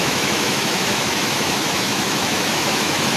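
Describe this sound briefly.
Steady rush of a swollen, muddy river running high after a flood.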